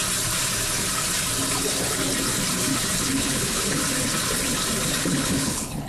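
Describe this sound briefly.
Water running steadily in a dense spray.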